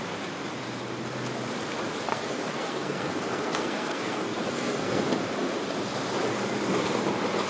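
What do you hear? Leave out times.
Waves and boat wake washing.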